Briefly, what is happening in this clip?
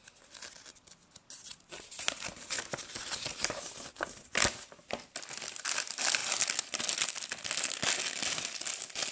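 Clear plastic bags of small plastic building bricks crinkling and being torn open, with frequent sharp clicks and rattles as the loose bricks are tipped out and clatter together.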